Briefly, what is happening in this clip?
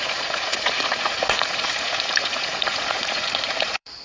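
Eel pieces deep-frying in hot oil in a wok: a steady bubbling sizzle with frequent sharp pops and crackles.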